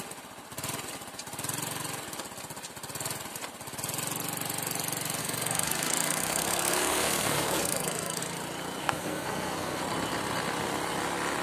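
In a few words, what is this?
motorcycle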